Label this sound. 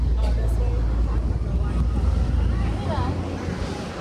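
vehicle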